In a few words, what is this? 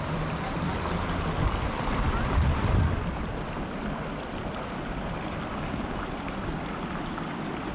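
creek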